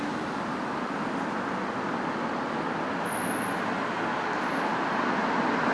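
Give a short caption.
Road traffic noise.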